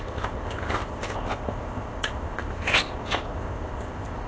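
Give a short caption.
Close-up eating sounds of rice and chicken curry eaten by hand: wet chewing and biting with sharp smacks and clicks.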